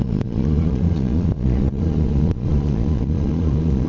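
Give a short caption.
Jet airliner cabin noise during the landing approach: a loud, steady rumble of engines and airflow with a constant low hum underneath.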